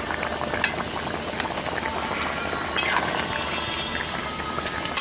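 Thick spiced curry gravy bubbling at the boil in a pan, with a metal ladle clicking against the pan a few times as it stirs.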